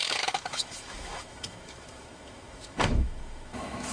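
A pickup truck's door is opened with a click and a rustle of movement, then slammed shut with one heavy thud about three seconds in. A steady outdoor background follows near the end.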